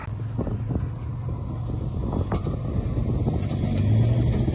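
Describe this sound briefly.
Diesel earthmoving machinery working, its engine running under load with knocks and clatter of soil and stones.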